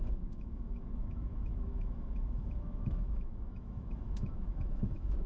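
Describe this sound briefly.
Car driving along city streets: a steady low rumble of road and wind noise.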